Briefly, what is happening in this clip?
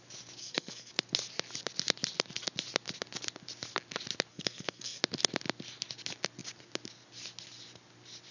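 Rapid, irregular scratching and clicking over a steady low hum.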